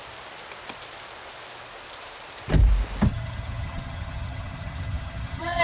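Steady patter of rain on a car's windshield and roof, heard from inside the car. A bit under three seconds in comes a heavy thump with a second knock just after, as a car door is opened, and the rain is louder through the open door from then on.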